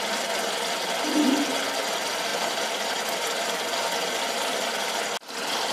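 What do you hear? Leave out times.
Coconut milk sizzling and bubbling steadily in a nonstick pan over low flame as it cooks down and the coconut oil separates out.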